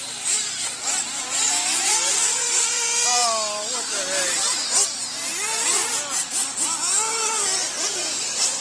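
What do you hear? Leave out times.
Several radio-controlled short-course trucks racing on a dirt track, their motors whining up and down in pitch as they speed up and slow through the corners, over the hiss of tyres on the dirt.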